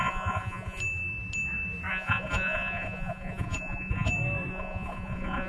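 A high, clean bell-like chime struck six times at uneven intervals on the same note, each strike ringing on until the next.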